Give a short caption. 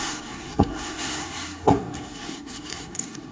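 Gloved hands working grease into a needle roller bearing: a soft crackling, crinkling rustle of glove and grease, with a handful of sharp clicks from the bearing's steel ring and cage as it is handled.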